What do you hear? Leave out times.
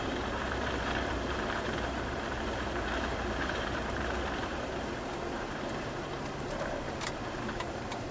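Cabin noise of a Jeep driving: a steady low rumble at road speed eases as it slows onto a gravel lot, with scattered clicks and rattles.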